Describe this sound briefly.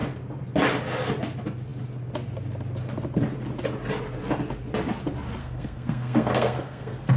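Cardboard toy packaging being handled: a white outer box opened and tipped on its side, and the inner display box slid out, with scattered knocks, taps and card scraping against card.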